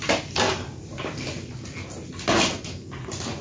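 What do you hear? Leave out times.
Small plastic toy cars and their plastic packaging handled by a toddler: about five short clatters and rustles.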